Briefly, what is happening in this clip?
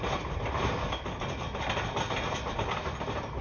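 Equipment trailer loaded with a skid steer being towed, with continuous road rumble and a steady clatter of rattling metal.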